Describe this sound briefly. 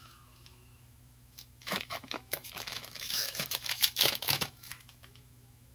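A foil Pokémon booster pack being torn open and crinkled by hand.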